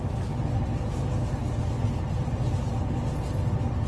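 Steady low hum of a running motor or fan, with a few faint light ticks over it.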